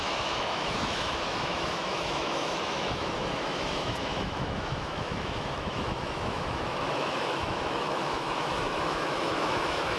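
Jet engines of a Delta Airbus A319 at taxi power: a steady rushing jet whine with an uneven low rumble beneath it. The sound cuts off abruptly near the end.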